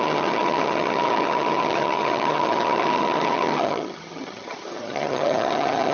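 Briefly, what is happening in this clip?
Electric household sewing machine stitching a seam.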